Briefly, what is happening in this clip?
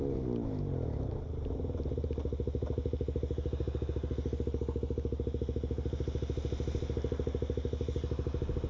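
KTM Duke motorcycle with the baffle removed from its exhaust, running loud.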